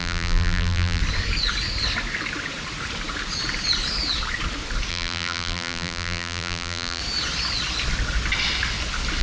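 Outdoor ambience: a small stream trickling under a low rumble, while a bird calls with short arching chirps about every two to three seconds. There is a brief buzzy trill near the end.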